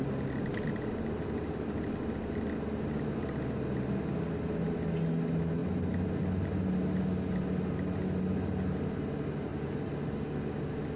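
Car driving, heard from inside the cabin: a steady engine hum and road noise, the engine's pitch shifting a little midway.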